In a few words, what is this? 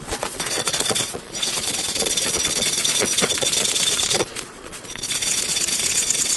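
air tool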